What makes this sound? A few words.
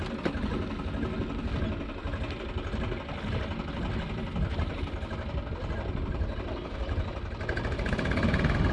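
engine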